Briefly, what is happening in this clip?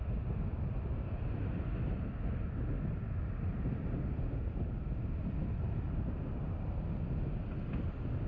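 Steady low rumble of a car driving: road and wind noise from the moving vehicle.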